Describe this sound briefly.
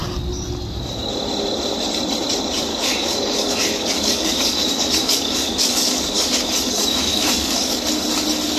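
Insects trilling steadily in a high, even tone.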